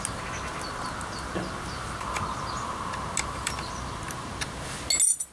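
Light clicks and clinks of a bare copper wire being worked against metal battery terminals. About four and a half seconds in comes a short, loud cluster of sharp clicks, then the sound cuts off suddenly for a moment.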